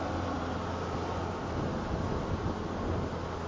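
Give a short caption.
John Deere 750C crawler dozer's diesel engine running steadily under load as it pushes snow and brush with its blade.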